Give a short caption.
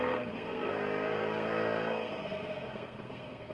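Motorcycle engine running under way.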